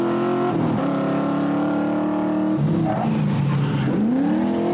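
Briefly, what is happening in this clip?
Engine-swapped BMW E30 drift cars at full throttle, the engine revs repeatedly climbing and dropping as they slide, with tyre squeal.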